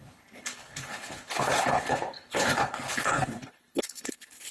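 Cardboard packaging and small plastic parts being handled: two rustling, scraping bursts about one and a half and two and a half seconds in, with light clicks and taps around them.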